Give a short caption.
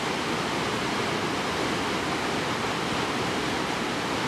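A waterfall rushing down a rocky cascade: a loud, steady noise of falling and splashing water.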